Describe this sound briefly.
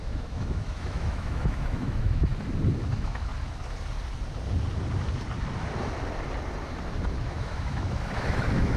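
Wind buffeting the microphone of a camera carried by a downhill skier, a continuous rumbling rush.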